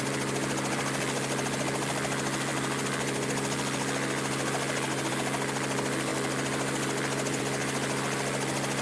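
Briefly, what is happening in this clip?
Small helicopter running on the ground with its rotor turning: a steady engine and blade drone with several held low tones.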